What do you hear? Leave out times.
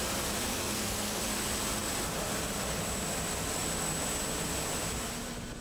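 Steady factory machinery noise from a colour steel-sheet printing line: a constant hum under a thin, high, steady whine.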